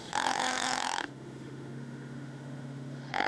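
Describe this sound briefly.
Whitetail deer grunt call (grunt tube) blown by a hunter.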